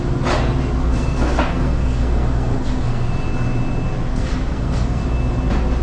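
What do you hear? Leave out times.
Steady low hum of a convenience store's refrigerated drink coolers and air handling, with a few faint short rustles or clicks scattered through it.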